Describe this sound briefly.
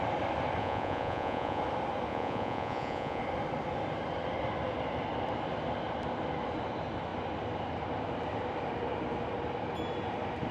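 Eidan (Tokyo Metro) 7000 series subway train running through a tunnel, heard from inside the car. It makes a steady, loud running noise, the train's distinctive "kotokoto" running sound.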